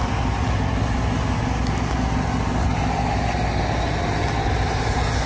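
A 1996 Subaru Sambar kei truck's 660 cc four-cylinder engine idling steadily.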